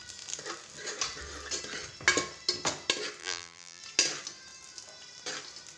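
Metal utensils clinking and knocking against cookware, about a dozen sharp clinks in irregular succession, with a light sizzle of frying underneath.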